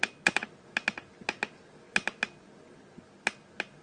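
Over a dozen light, sharp clicks and taps in irregular pairs and small clusters, with a pause a little past halfway, from hands or the camera handling near the circuit board and its wiring.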